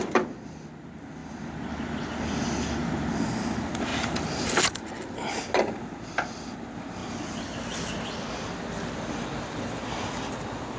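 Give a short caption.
Metal knocks and clanks as the hood of a 1950 Ford F1 pickup is pried off, over a continuous rough noise.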